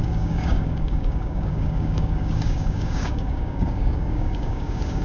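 Car driving on a snow-covered street, heard inside the cabin: a steady low rumble of engine and tyre noise.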